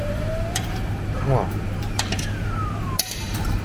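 Claw machine going through a grab: a thin tone rising slowly in pitch for about a second, a few clicks, then a tone sliding down in pitch and a clunk about three seconds in, over a steady low hum.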